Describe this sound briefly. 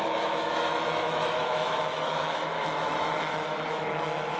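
The four engines of a giant radio-controlled B-29 scale model droning in flight, a steady multi-engine hum that gradually fades as the plane flies away.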